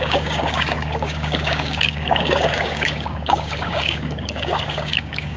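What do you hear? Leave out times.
Kayak paddle strokes in the water, with irregular splashes and drips from the paddle blades. A steady low hum runs underneath.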